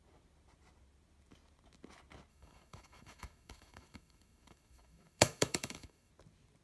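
Thin plastic skin of an inflated Bandai Dragon Ball gashapon balloon crinkling under a hand in scattered faint crackles, then a loud short burst of crackling about five and a half seconds in as the ball is spun on the table.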